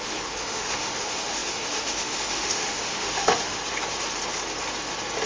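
Asparagus sautéing in garlic sauce, sizzling steadily in the pan, with one sharp knock about three seconds in.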